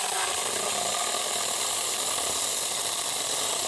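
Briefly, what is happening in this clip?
A Saker mini cordless electric chainsaw starts at once and runs free for a moment.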